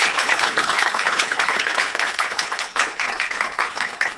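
An audience applauding, a dense run of hand claps that dies away near the end.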